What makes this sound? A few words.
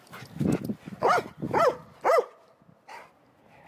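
dog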